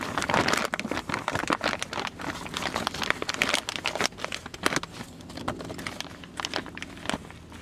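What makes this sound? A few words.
plastic packaging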